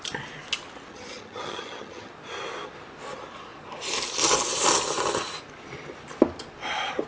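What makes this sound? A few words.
noodle slurping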